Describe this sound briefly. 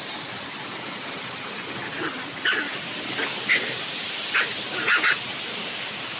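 Steady outdoor background hiss.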